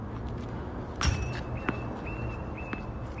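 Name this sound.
tennis ball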